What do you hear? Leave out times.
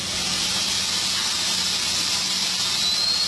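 Two brief knocks.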